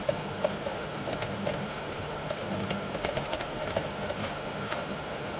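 Ballpoint pen writing on paper, heard faintly: irregular light ticks and scratches as the pen strokes and lifts, several a second.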